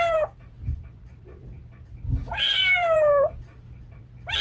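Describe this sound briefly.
A calico kitten meowing over and over.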